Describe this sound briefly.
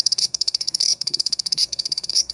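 Large brown cicada (abura-zemi, Graptopsaltria nigrofuscata) calling in its broken 'gii-gii-gii' form.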